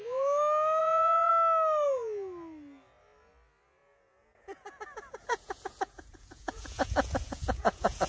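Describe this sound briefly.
A man's long vocal 'whoo' holler: the pitch rises, holds.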